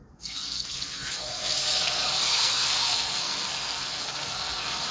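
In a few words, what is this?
frying fish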